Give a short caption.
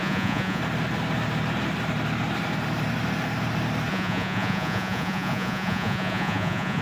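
Sonalika DI-50 RX tractor's diesel engine running at a steady speed, heard from the driver's seat.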